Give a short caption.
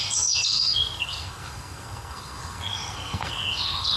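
Songbirds singing, with bursts of rapid chirps and trills broken by short lulls, over a faint steady hiss.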